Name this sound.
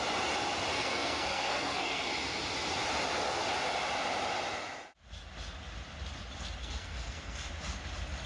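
freight train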